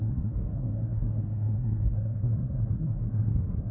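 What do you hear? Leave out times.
Airbus A380 cabin noise at a window seat over the wing during the climb after takeoff: a steady low rumble from the Rolls-Royce Trent 900 engines and the airflow, with a few faint clicks from the cabin.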